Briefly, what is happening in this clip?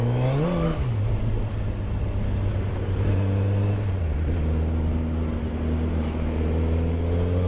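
Sport motorcycle's engine under way, mostly running steadily at low revs.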